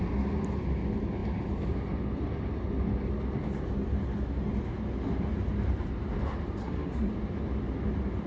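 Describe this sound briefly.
Steady low rumble and hum of a moving vehicle, with a few faint clicks.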